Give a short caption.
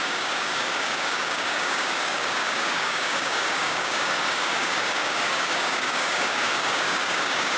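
Heavy rain pounding on a steel roof.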